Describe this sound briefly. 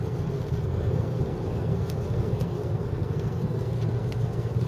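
Steady road and engine noise heard inside a car at highway speed, with heavy rain hitting the windshield and roof.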